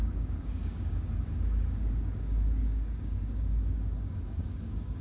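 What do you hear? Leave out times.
KCSM EMD diesel locomotives (an MP15AC with two GP38-2s) on the rear of a freight train, their engines running with a low rumble that slowly fades as they move away.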